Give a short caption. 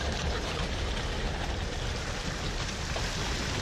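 A four-wheel-drive's engine pulling a boat trailer up a concrete ramp out of the water, with water splashing and streaming off the trailer wheels.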